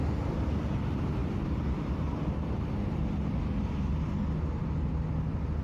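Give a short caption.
Steady low drone of distant engines, unchanging throughout.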